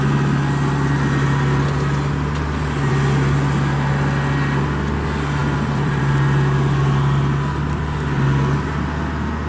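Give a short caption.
Engines of a rice combine harvester and a small tracked tow tractor running steadily under load as the tractor hauls the combine through deep mud. The engine note dips and picks up a few times.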